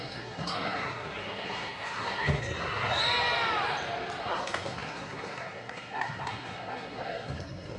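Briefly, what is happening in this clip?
Spectators' voices and shouts in a gymnasium during a basketball game, with the thud of the ball being dribbled on the hardwood court.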